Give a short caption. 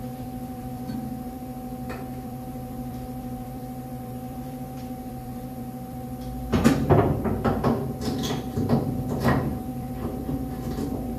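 Steady electrical hum of a welder between welds.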